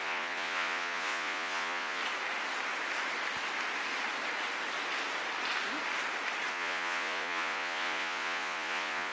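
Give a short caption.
Audience applauding steadily: many hands clapping at once in a dense, unbroken stream.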